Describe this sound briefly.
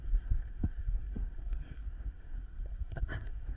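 Wind rushing over a paraglider's pole-mounted camera microphone in flight, a steady low rumble.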